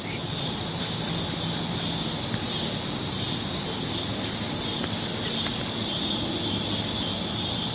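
Evening insect chorus of crickets or cicadas: a steady high-pitched chirring that pulses evenly, about twice a second.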